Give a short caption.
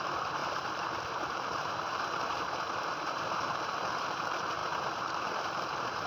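Water from a tubewell's outlet pipe gushing steadily into a concrete tank, a constant splashing rush.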